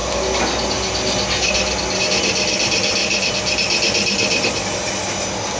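Takamaz X12 CNC lathe with its spindle running and a steady machine hum. From about one and a half seconds in to near the end, a rapid, even train of scraping ticks sounds as the turret tool is fed into the spinning workpiece to face it while touching off.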